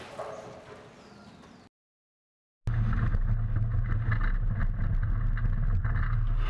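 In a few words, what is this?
car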